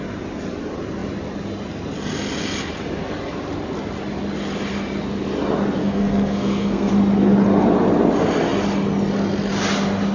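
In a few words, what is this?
crane engine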